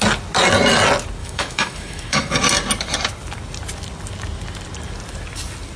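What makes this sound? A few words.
cookware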